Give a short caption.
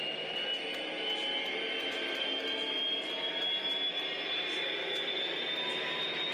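O scale model train running on its track: a thin electric-motor whine climbs slowly in pitch as the train gathers speed, over a steady rumble of wheels on rail, with light irregular clicks.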